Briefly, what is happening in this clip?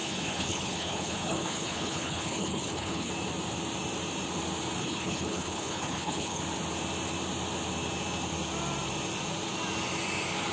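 Yanmar AW70GV combine harvester running steadily at work, a continuous engine and machinery drone.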